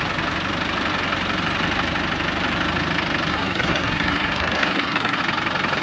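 Land Rover Defender's engine running steadily, an even sound with no clear rise or fall.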